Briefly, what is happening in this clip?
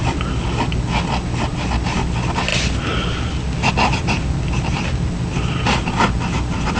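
Stainless-steel 1.1 mm stub fountain pen nib writing on paper: short irregular scratchy strokes with small ticks as the nib touches down and lifts, over a low steady hum.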